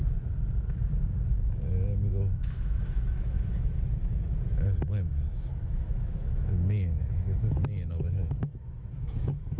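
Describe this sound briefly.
Steady low rumble, with snatches of voices and a few light clicks.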